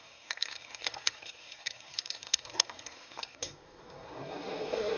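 Small sharp clicks and taps of PC133 memory modules being handled and pressed into the motherboard's memory slots. From about four seconds in, a steady whir with a low hum builds up.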